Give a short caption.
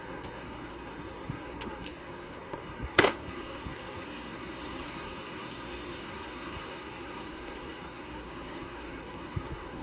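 Chicken pieces and onions sizzling loudly in a hot pan as a little water goes in.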